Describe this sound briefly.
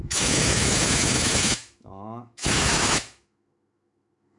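Compressed air hissing from a dial tyre pressure gauge's chuck pressed onto an air valve, in three bursts.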